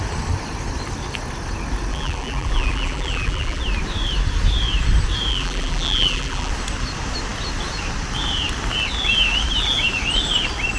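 A bird singing: a run of short, falling whistled notes, about two a second. After a pause comes a quicker jumble of notes, over a steady low rumble.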